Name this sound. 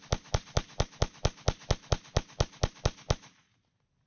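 camera shutter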